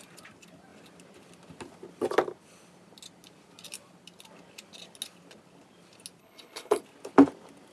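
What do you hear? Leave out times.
Small clicks, taps and clacks of a paintball marker's metal body and fittings being handled during reassembly.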